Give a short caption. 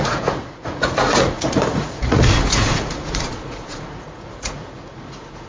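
Foil wrapper of a Panini Prizm football hobby card pack crinkling and tearing as it is handled and opened. There are a few scattered rustles.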